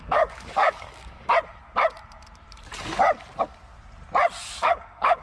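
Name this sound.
dog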